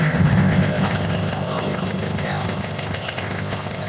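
Fishing boat's engine running steadily at an even speed, a continuous low hum.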